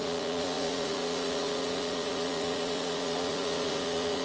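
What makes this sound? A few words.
pressure washer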